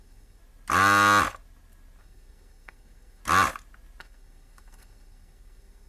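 Vacuum pump of a handheld desoldering gun buzzing loudly in two bursts, a half-second one and then a shorter one, as it sucks molten solder off the pins of circuit-board switches.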